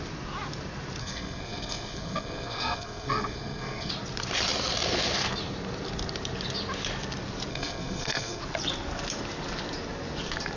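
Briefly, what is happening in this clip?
Soft rustling and scattered light clicks over a steady background hiss.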